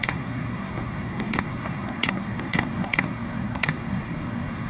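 Computer mouse clicking: six short, sharp clicks at uneven intervals over a faint steady hum.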